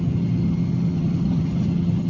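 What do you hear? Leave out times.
Boeing 777-300ER's GE90 jet engines heard from inside the cabin, running steadily at low power.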